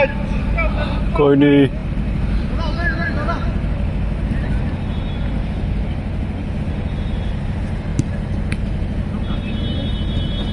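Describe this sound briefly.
Footballers shouting to each other across an outdoor pitch during play, with a few sharp knocks of the ball being kicked. A steady low hum runs underneath.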